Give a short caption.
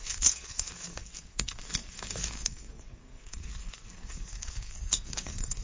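Mountain bike tyres crunching over snow.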